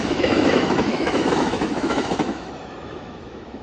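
Amtrak Illinois Zephyr passenger cars passing close by at speed, their wheels rumbling over the rails. The noise drops off sharply about two and a half seconds in as the last car goes by, and the train fades away.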